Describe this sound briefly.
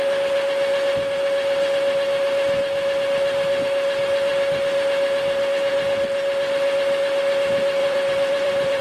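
Engine lathe turning a steel chipper-drum shaft at 450 rpm on a coarse feed of about 17 thousandths. The cut runs with a steady, unbroken whine.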